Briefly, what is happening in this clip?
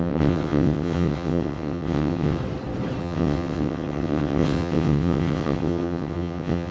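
Train running along jointed track and over points, with a steady rumble and clatter.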